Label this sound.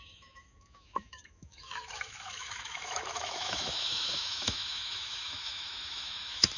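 water pouring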